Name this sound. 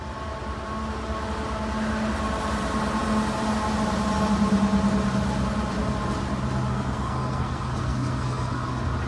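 freight train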